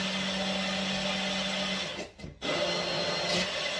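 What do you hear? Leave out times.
Electric food processor motor running loud and steady as it minces the filling for meat dumplings.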